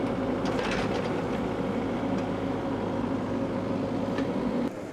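Excavator's diesel engine and hydraulics running steadily, heard from inside the cab, with a few light clicks about a second in. Near the end the sound suddenly drops and the engine tone shifts.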